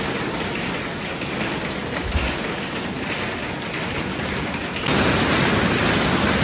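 Heavy rain falling steadily, a dense even hiss, becoming suddenly louder about five seconds in.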